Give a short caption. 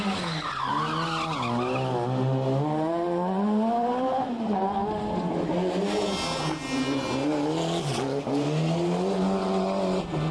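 Rally cars driven flat out one after another, their engines revving hard, the pitch climbing and dropping again and again through gearchanges and lifts.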